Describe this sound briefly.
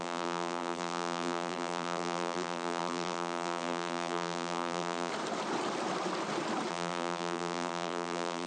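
A rocky mountain stream running over boulders in small cascades: a steady, even rush and splash of water.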